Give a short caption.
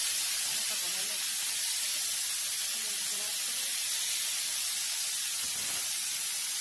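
Broccoli florets sizzling loudly in a hot buttered nonstick pan as they are tipped in and turned with a spatula.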